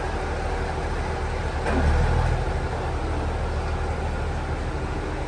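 Diesel engine of a JR East KiHa 100 railcar idling at a station platform, a steady low rumble that swells briefly about two seconds in.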